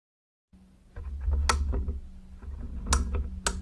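Close handling noise with a low rumble and three sharp clicks of a wooden colour pencil being handled and set down on the sketchbook, over a faint steady hum. It starts abruptly under a second in.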